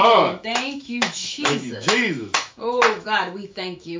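Voices calling out without clear words, broken by several sharp hand claps.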